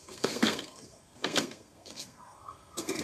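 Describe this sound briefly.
A crow cawing.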